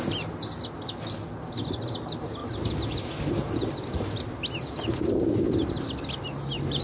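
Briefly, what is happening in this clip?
Chicks and ducklings peeping continuously in rapid, high, short chirps.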